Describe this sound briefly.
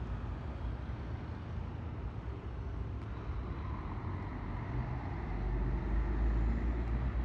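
City road traffic.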